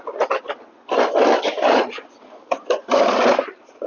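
Cardboard parts boxes being handled and shuffled: a few short clicks and taps, then two scraping, rustling noises about a second long each.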